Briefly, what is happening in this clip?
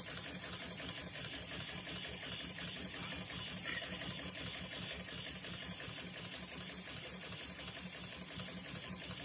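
HighTex 71008R automatic pattern sewing machine running, its needle stitching through braided harness rope in a fast, even rhythm under a steady high hiss.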